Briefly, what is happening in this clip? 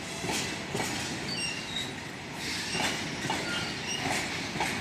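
Freight train of covered wagons rolling past.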